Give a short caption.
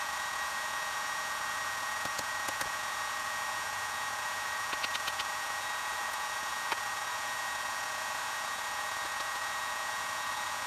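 Electric air blower feeding a coal forge fire.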